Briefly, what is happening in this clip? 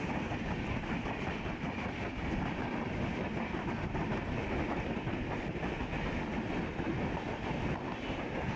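Duronto Express, hauled by an electric locomotive, passing at high speed on the adjacent track: a steady loud rush of coaches and wheels with clickety-clack over the rail joints, heard close up from the open door of another train.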